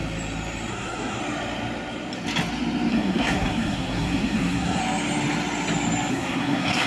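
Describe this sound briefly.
Komatsu PC78US mini excavator's diesel engine running under working load, its pitch dipping and rising again a couple of times as the hydraulics are worked. A few sharp knocks of the machine digging through soil and rock break in over it.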